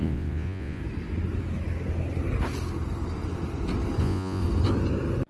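Steady low rumble of wind buffeting the microphone, mixed with road traffic noise, cutting off suddenly near the end.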